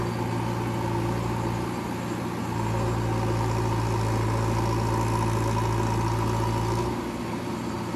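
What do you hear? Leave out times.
JCB backhoe loader's diesel engine running hard under load as its backhoe bucket pushes a stuck, loaded tractor trolley.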